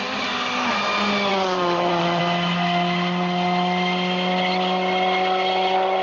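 Skoda Fabia R5 rally car passing at speed: its engine note drops in pitch as it goes by about half a second in, then holds one steady note as it drives away, easing off slightly near the end.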